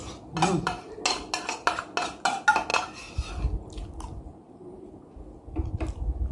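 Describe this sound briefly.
Metal spoon clinking and scraping against a small stainless-steel bowl as food is scooped out, in several short runs of quick clicks.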